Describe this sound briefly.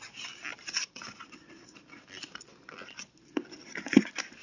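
Toy packaging being handled and unwrapped: scattered rustles and clicks of plastic wrapping and cardboard.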